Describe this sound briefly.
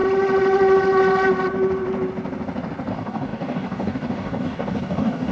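Narrow-gauge steam locomotive's whistle blown in two long blasts.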